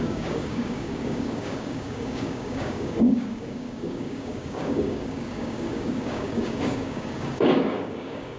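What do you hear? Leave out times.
Soundtrack of a short art film played back in a room.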